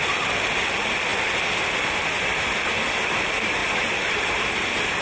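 Jets of a plaza fountain shooting up from nozzles in the paving and splashing back down: a steady rush of falling water.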